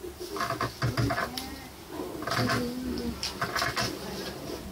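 The point of a steel hand chisel scratching and tapping into a flat black stone as a pattern is engraved, in three short bursts of light scraping strokes about a second apart.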